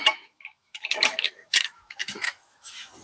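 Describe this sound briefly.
Metal hand tools clicking, clanking and rattling against each other, with a string of sharp knocks: a clamp and locking pliers being handled at a brake caliper.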